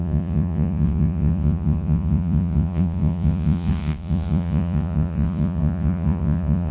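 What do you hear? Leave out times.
Interior sound of a moving tram.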